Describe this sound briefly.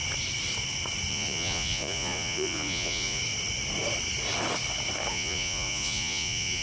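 A steady chorus of night insects trilling, a continuous pulsing high buzz in two bands.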